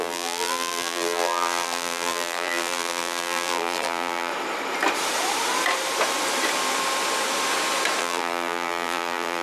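A small electric motor spins up and runs at a steady whine twice, over a hiss. A few sharp clicks and knocks, the loudest about two and a half seconds in, come from plastic dash trim being worked loose.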